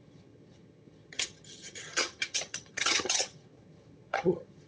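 A plastic water bottle crinkling and clicking as it is handled: a quick run of sharp crackles lasting about two seconds, then one short crinkle near the end.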